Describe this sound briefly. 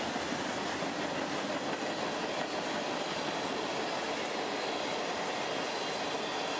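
CSX freight train passing: the lead diesel locomotive's air horn sounds a chord in a few blasts.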